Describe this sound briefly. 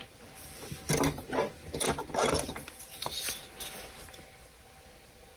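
Steel carving tool slicing into basswood: a series of short, faint cutting and scraping strokes.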